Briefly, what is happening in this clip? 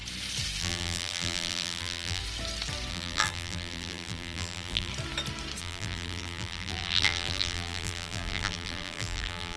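Batter-coated egg pakodas deep-frying in hot oil.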